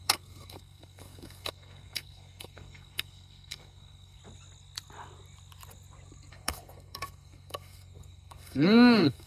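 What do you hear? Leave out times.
A metal spoon clinking and scraping on a steel plate while rice is eaten, a series of short sharp clicks, over a steady high insect drone.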